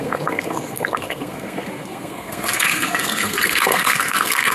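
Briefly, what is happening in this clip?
Chicken curry bubbling softly in the pan with faint scattered pops.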